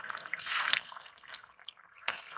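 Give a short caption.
Metal ladle stirring a simmering fish and green papaya curry in an iron karahi.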